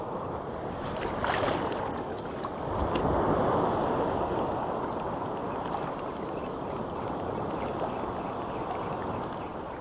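Sea water sloshing and lapping at the shoreline, a steady wash that swells about a second in and again around three seconds in.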